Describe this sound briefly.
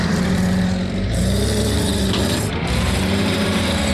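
Off-road Suzuki Jimny engine running hard under load, revving up and down again and again as the four-wheel-drive works through rough terrain.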